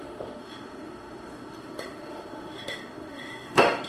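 Knife and fork cutting a sausage on a plate: faint scraping with scattered light clinks of metal on the plate.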